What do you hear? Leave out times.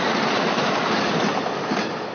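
Amtrak passenger train with double-deck Superliner cars passing close at speed: the locomotive horn sounds two blasts.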